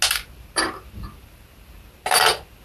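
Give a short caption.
Small scraps of the cast copper-zinc-aluminium-tin alloy dropped one at a time into a plastic bowl on a kitchen scale.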